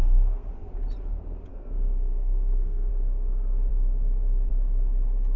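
Mack truck's diesel engine running, heard from inside the cab as the truck pulls forward a short way: a steady low rumble with an even hum. It eases off briefly from about half a second to two seconds in, with a couple of faint clicks, then holds steady.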